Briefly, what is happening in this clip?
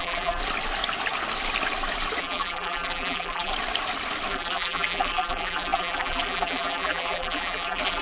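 Shallow rocky stream flowing and trickling steadily.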